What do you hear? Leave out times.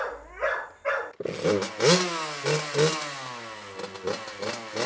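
Suzuki RM85's 85 cc single-cylinder two-stroke engine being started after the bike has sat unused for a while.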